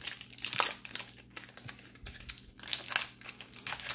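Foil wrapper of a 1990s trading-card pack crinkling and tearing as it is peeled open by hand, in irregular crackles.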